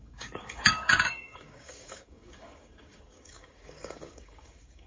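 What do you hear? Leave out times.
Close-up eating sounds.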